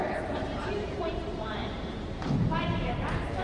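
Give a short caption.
Indistinct voices calling out and chattering across an indoor pool hall.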